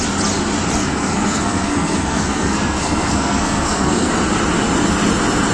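Diesel-electric locomotive's engine running steadily as it draws a passenger train slowly along the platform, getting slightly louder as it nears.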